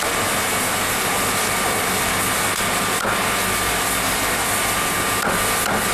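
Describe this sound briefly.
Cleaver chopping a grilled chicken on a thick wooden chopping board.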